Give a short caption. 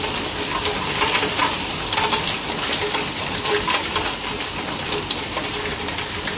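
Steady rain pattering, with many single drops ticking irregularly close by.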